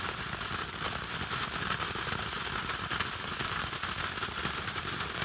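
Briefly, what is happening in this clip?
Blue Fish firework fountain spraying sparks: a steady hissing rush dotted with fine crackles.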